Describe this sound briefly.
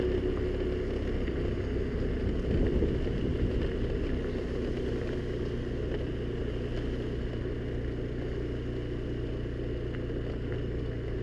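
Honda scooter's small engine running steadily under way.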